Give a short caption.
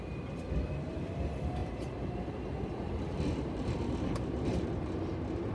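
Hong Kong double-decker electric tram pulling away and gathering speed, heard from its upper deck: the running noise grows louder and a faint motor whine rises in pitch.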